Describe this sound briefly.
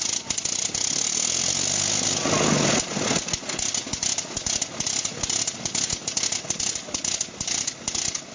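Gnome Omega seven-cylinder rotary aircraft engine running on a test stand, turning its wooden propeller.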